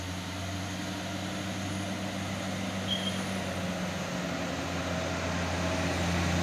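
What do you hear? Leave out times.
Diesel engine of a Jetbus 3+ tour bus pulling up a steep hill, a steady low hum that grows gradually louder as the bus approaches.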